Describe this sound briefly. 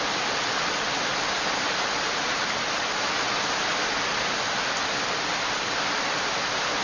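Steady rain, an even, unbroken hiss.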